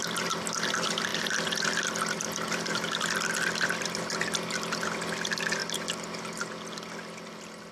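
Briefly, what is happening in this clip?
Water trickling and splashing as it cascades down through the tiers of plastic-bottle planters of an aquaponics sculpture into the fish tank below, over a steady low hum.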